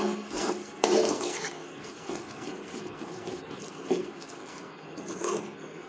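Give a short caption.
A metal spatula scraping and knocking against a metal pot while stirring a thick, nearly dry squid fry.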